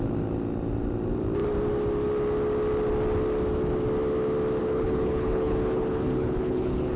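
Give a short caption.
Motorcycle engine running at a steady cruising speed, with road and wind noise.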